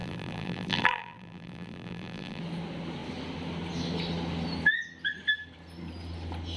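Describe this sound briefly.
A group of dogs giving scattered short barks and yips over a steady low hum.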